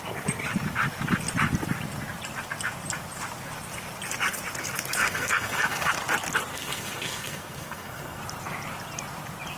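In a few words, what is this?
dog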